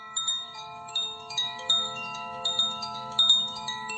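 Chimes ringing: bell-like tones struck one after another at uneven moments, each ringing on and overlapping the others.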